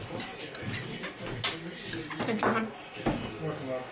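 Television broadcast of an American football game in the background, mostly commentators' voices, with a few sharp clicks of a fork on a plate and a louder clatter about two and a half seconds in.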